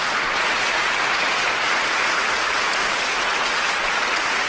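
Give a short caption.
Audience applauding in a concert hall.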